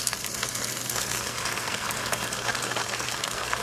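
Noodles and vegetables sizzling in a hot wok: a steady low sizzle with a few faint crackles.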